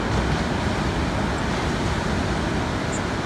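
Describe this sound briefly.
Ocean surf washing onto a rocky shore.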